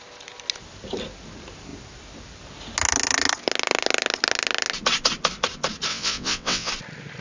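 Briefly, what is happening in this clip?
A paintbrush scratching back and forth over a 3D-printed knife pattern in a sand-casting flask, spreading white parting powder.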